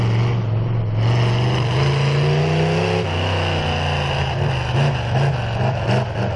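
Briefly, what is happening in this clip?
Mega truck engines revving hard, their pitch climbing and dropping again and again as the trucks throttle through a dirt obstacle course.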